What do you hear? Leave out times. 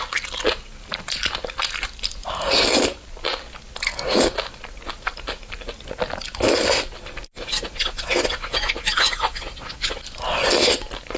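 Close-miked chewing and biting of boneless chicken feet and spicy instant noodles, with many small wet mouth clicks.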